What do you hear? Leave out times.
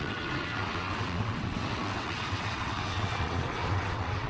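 Airbus A330 twin-engine jet airliner on its takeoff run.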